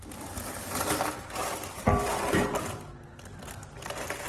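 Cardboard and packing material rustling and crinkling as the new stainless exhaust parts are handled in their box, with a metal clank and short ring about two seconds in and another near the end.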